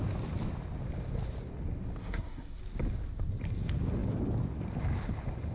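Wind buffeting the microphone of a camera moving down a ski slope, over the hiss and scrape of skis on packed snow, with a few sharp clicks near the middle.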